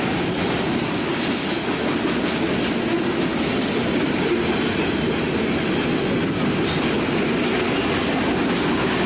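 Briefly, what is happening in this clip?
CSX freight train of covered hopper cars rolling past.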